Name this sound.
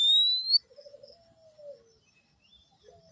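magpie-robin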